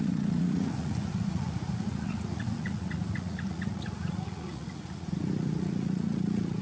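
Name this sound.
vehicle engine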